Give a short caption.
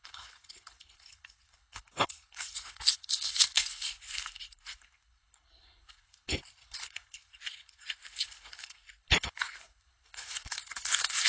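Plastic Snickers candy-bar wrapper being crinkled and torn open by hand.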